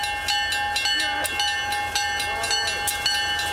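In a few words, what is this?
freight train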